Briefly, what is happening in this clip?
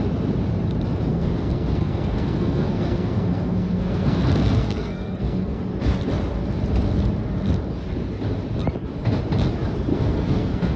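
Vintage New York City subway train running at speed through a tunnel, heard from inside the rear car. A steady loud rumble of wheels on rail carries a low hum and a few sharp clicks from the wheels passing over rail joints.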